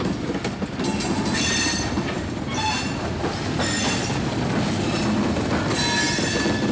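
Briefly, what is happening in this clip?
Loaded freight gondola cars rolling past.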